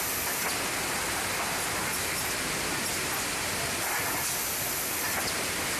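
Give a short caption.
Wrap-around case packer running on a packaging line.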